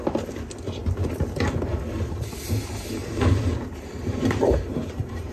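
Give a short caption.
Irregular knocks and scrapes from a sulcata (African spurred) tortoise, a few short hard knocks scattered through the stretch.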